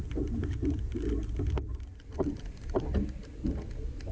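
Steady low rumble of wind and rain on the microphone in an open aluminum SeaArk boat, with scattered ticks and a few heavier knocks of footsteps on the boat's deck, the strongest about two and a half and three seconds in.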